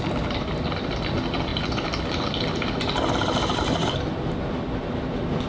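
Water bubbling in a bong as smoke is drawn through it: a rapid, even bubbling that grows louder and then stops about four seconds in, with a click near the start.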